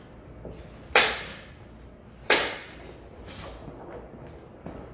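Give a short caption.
Repeated swishing strokes on paper as hanji is smoothed down by hand onto a wooden panel.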